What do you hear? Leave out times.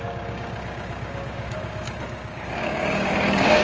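Engine of a truck-mounted borewell rig running with its winch, working harder in two stretches and dropping back to a lower, steadier run after each, with a sharp clank at each drop.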